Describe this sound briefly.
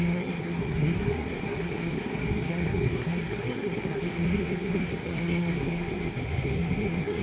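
TIG welding arc on a stainless steel pipe cap, run at 175 amps from an Everlast PowerTIG 250EX while a bead is laid: a steady, even hum and hiss with no breaks.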